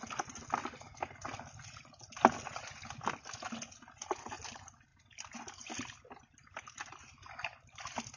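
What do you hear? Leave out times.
Hands working in wet mud and shallow water, with irregular small splashes, squelches and drips as small fish are picked out and dropped into a plastic jar.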